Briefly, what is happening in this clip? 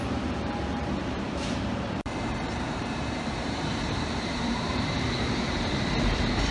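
London Underground S-stock train running through the station with a steady rumble of wheels on rail.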